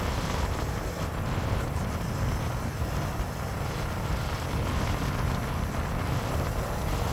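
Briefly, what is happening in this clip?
Motorcycle cruising at a steady speed: engine and road noise with wind buffeting the microphone.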